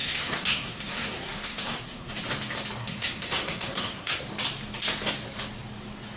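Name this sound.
contact paper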